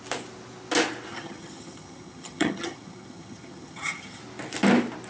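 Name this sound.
cane handling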